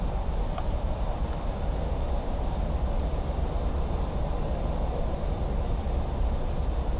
Dorridge, West Midlands, UK - Garden 20
3 minute recording of my back garden recorded on a Yamaha Pocketrak